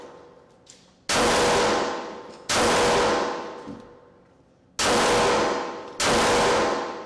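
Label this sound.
pistol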